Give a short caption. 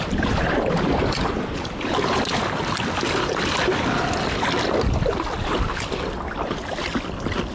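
Sea water sloshing and splashing around a stand-up paddleboard, with scattered small knocks and clicks.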